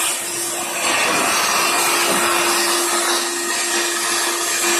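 Vacuum cleaner running steadily with a steady whine, its hose sucking up cockroaches. It gets slightly louder about a second in.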